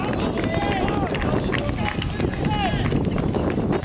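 Several voices shouting and cheering to celebrate a goal: a string of short, high yells one after another, over a steady low rumble of outdoor noise.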